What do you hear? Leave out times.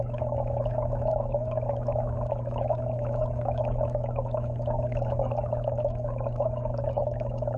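Aquarium pump and waterfall heard through an underwater camera: a steady low hum under a wavering, mid-pitched rush of moving water.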